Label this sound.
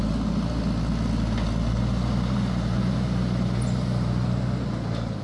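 backhoe loader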